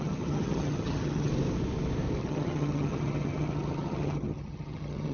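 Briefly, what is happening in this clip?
Go-kart engine running hard with tyre noise from the driver's seat.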